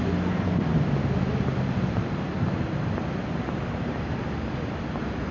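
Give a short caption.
Steady road-traffic noise with wind on the microphone.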